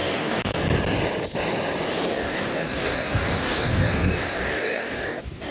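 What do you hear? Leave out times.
Small butane-canister camp stove being lit: a faint gas hiss.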